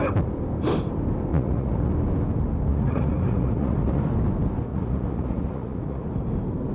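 Kymco Xciting maxiscooter riding at road speed: a steady rush of wind on the helmet-mounted microphone mixed with the engine running. A short sound falling in pitch is heard at the very start, then a brief hiss about half a second in.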